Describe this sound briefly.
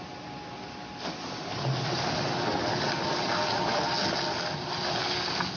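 Four-shaft shredder running, its interlocking cutter shafts turning.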